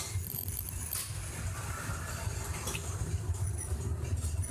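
A few light clicks and knocks as a cutting disc and a hand-held angle grinder are handled, over a steady low rumble.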